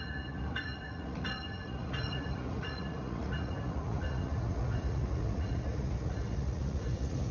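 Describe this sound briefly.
Freight train wagons rolling past on the rails, with a steady low rumble.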